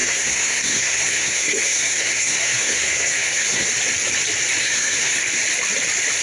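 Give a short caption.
Shallow muddy floodwater running over the ground between trees: a steady rushing hiss of moving water with no change throughout.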